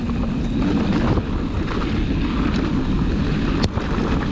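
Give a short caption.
Steady rush of wind on the microphone and rumble of a bike riding down a dirt trail, with a few sharp knocks from bumps along the way.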